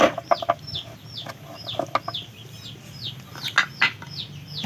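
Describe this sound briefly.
Heavy golok blade chopping and paring a small block of wood on a wooden stool.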